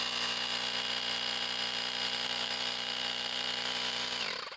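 Parkside PAK 20-Li cordless compressor's motor and pump running steadily with a high whine, switched on with the button pressed hard; about four and a half seconds in it is switched off and winds down, falling in pitch.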